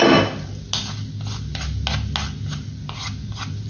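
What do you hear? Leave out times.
Wooden spatula stirring and mashing cauliflower in tomato sauce in a nonstick frying pan: repeated soft scrapes and knocks against the pan over a faint sizzle.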